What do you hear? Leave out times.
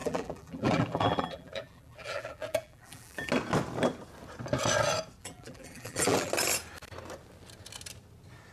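Metal automatic-transmission parts and case clanking, knocking and clinking against a steel workbench as the transmission is taken apart by hand. The strikes are irregular.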